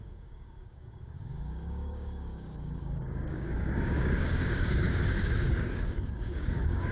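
Motorcycle engine running; its pitch rises and falls once about one and a half seconds in. Wind noise on the helmet camera then builds as the bike gets moving.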